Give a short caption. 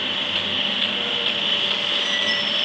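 Steady running hum of an HO-scale model railway layout.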